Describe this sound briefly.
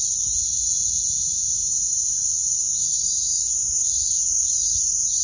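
Cicadas droning in chorus: one steady, high-pitched buzz.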